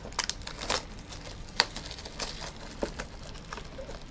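Cellophane wrapping crinkling and crackling as shrink-wrapped trading card mini boxes are handled and pulled loose from their hobby box, with one sharp crack a little under two seconds in.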